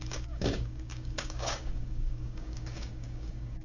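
Foil wrapper of a Topps Chrome baseball card pack crinkling as the cards are pulled out of it, in a few short rustles during the first two seconds. A steady low electrical hum runs underneath.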